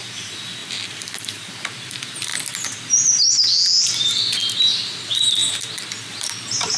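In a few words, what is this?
bird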